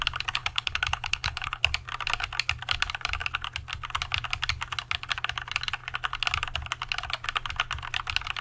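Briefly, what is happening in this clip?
Fast, continuous typing on an Archon AK87 mechanical keyboard fitted with Tealios V2 linear switches lubed with Christo129 and with Leopold keycaps: a dense, even run of key strokes.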